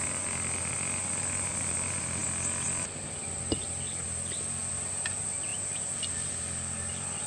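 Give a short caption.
Motorised grass cutter (brush cutter) engine running steadily in the background.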